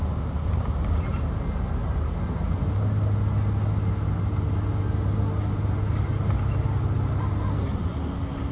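Shuttle bus driving, heard from inside the cabin: a steady low engine drone over road noise.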